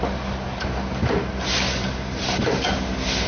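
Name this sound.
water heater parts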